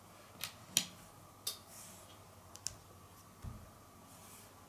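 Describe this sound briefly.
Lego pieces clicking and snapping as small plates are pressed onto and pulled off a model: about six sharp, irregularly spaced clicks.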